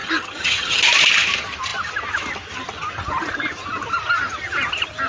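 Flock of Khaki Campbell and white Pekin ducks calling: one loud, harsh quack about half a second in, then many short, soft calls from the flock.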